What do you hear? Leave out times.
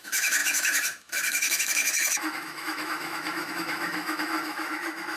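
Wood rasp and file scraping in quick, repeated back-and-forth strokes along an ash axe handle as it is shaped by hand. The strokes come in several separate spells, each starting and stopping abruptly.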